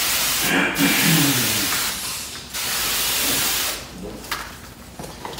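Spray wand on a hose from a pressurized keg tank hissing as it mists solution onto a large pane of window glass, wetting it for film. It comes in three bursts: two close together, then a third about two and a half seconds in.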